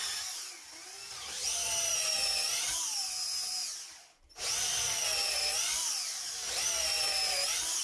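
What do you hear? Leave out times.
Parkside cordless drill boring into a wooden block in four runs, its motor whine dipping and rising in pitch as the bit loads up and frees.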